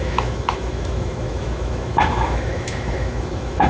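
Silicone spatula stirring a thick milk-and-cream mixture in a glass measuring cup, knocking against the glass now and then: a few soft clicks, the loudest about two seconds in and another near the end.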